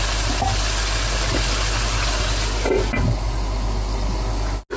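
Chicken curry gravy simmering in a karahi, with a steady bubbling sizzle. It is broken by a single knock about half a second in and two sharp clinks on the pan around three seconds in. The sound cuts out for an instant near the end.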